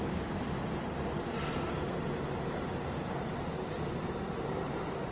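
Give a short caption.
Train of R42 subway cars running through the station without stopping.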